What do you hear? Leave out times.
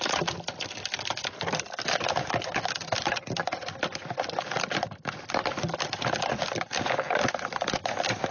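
Tape being peeled and torn from a doll's cardboard box, with the clear plastic packaging crinkling and rustling in irregular snaps.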